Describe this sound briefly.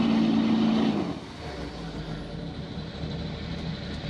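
Hummer H2's V8 engine held at high revs as its wheels spin and churn through deep mud and water, with splashing throughout.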